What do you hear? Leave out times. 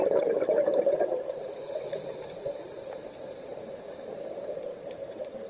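A scuba diver's regulator exhaling a burst of bubbles underwater.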